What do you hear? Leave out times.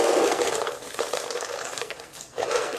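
Expanded clay pebbles poured from a plastic bag and dropped by hand into plastic plant pots, rattling and clattering against the plastic in a series of short bouts.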